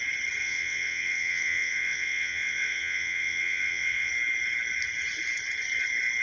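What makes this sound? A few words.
insects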